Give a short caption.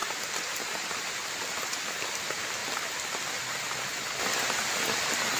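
Heavy rain falling steadily as an even hiss of drops.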